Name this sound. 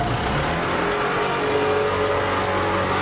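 motorcycle engine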